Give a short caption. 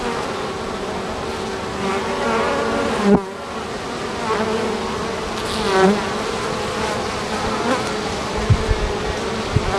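Honeybees buzzing at a hive entrance during a nectar flow: a steady hum of busy forager traffic, with single bees flying close past and their pitch wavering.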